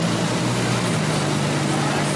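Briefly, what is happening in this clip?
Ferrari 458 Italia's V8 running steadily at low revs as the car crawls along, its note wavering a little.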